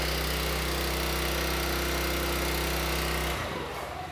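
Small gasoline engine on a log splitter running steadily, then dropping away suddenly about three and a half seconds in.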